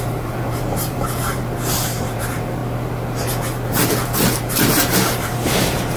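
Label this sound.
pen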